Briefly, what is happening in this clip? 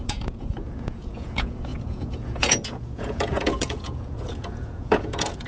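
Rear drum brake shoes, return springs and hold-down hardware being worked off the backing plate with hand tools: scattered metallic clinks, jangles and clicks, with a few sharper knocks.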